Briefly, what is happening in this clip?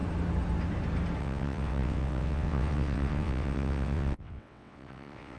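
MAN city bus's diesel engine running with a steady low rumble and hum as the bus moves slowly past.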